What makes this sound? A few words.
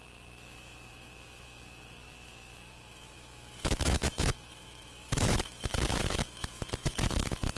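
radio static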